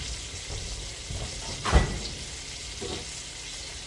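Flour-breaded squirrel pieces frying in a pan of oil: a steady sizzle. A single sharp clunk about one and a half seconds in, with a softer knock a second later.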